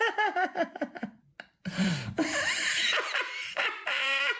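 Men laughing: a quick run of repeated 'ha-ha' syllables, a short break about one and a half seconds in, then more laughter toward the end.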